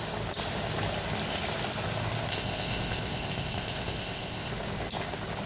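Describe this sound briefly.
A breaded potato-and-vegetable tikki deep-frying in hot oil in a steel kadai: a steady bubbling sizzle. A few short sharp clicks and knocks sound over it.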